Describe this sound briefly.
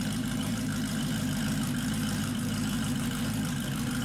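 Mazzanti Evantra's V8 engine idling steadily as the car rolls down the transporter ramp.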